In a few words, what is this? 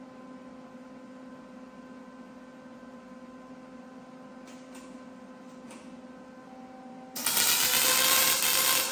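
welder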